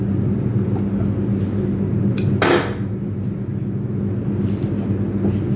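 A single sharp clink about two and a half seconds in, from hard objects handled on a stone countertop, over a steady low hum. A few faint clicks follow later.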